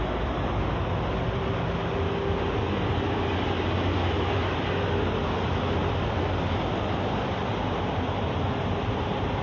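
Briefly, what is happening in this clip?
Steady rush of expressway traffic: cars, buses and heavy trucks passing at speed, a continuous mix of tyre and engine noise.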